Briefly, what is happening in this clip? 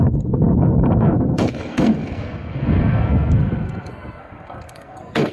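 Four shots from long-range precision rifles fired prone.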